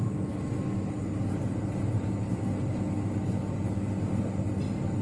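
Steady low mechanical hum at an even level, with no breaks or changes.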